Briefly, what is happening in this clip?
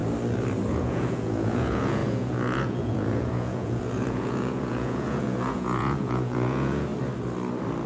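Several motorcycle engines running and revving together, their pitches rising and falling and overlapping as the bikes ride past.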